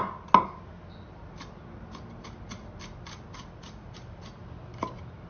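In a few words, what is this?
knife chopping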